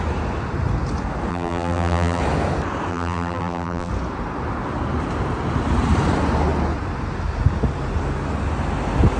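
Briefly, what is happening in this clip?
Heavy road traffic passing close by.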